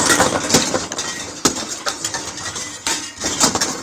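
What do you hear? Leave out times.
Foley effect of loose metal scraps and debris handled with gloved hands.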